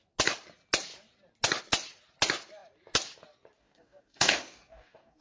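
A suppressed AR-style rifle fired in semi-automatic, about eight shots at an uneven pace of roughly one to two a second, each a sharp crack with a short echo tail.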